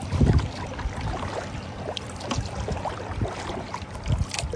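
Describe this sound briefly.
Wind buffeting the microphone in irregular gusts, over small waves lapping against a plastic kayak hull.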